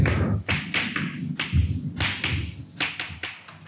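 Chalk writing on a chalkboard: about a dozen short, irregular taps and strokes as symbols are written.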